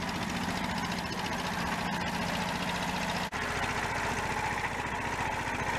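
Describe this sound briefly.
Deutz D15 tractor's single-cylinder air-cooled diesel engine running steadily under load while pulling a plough through soil.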